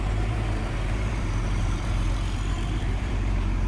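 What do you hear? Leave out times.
Heavy diesel truck engines running and passing close, a steady low drone.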